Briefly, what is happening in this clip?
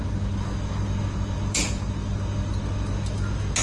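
Steady low machinery hum in a ship's equipment room, with sharp clicks and taps of hands and tools working cable connectors in an automation cabinet.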